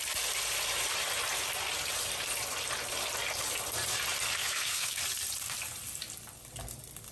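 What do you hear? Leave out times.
Coated ice cream balls dropped into hot sunflower oil.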